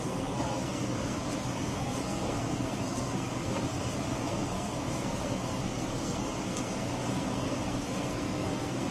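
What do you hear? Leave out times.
Steady jet cabin noise inside a Boeing 787-9 on approach: engine and airflow rumble with a low hum, heard from a window seat beside the wing.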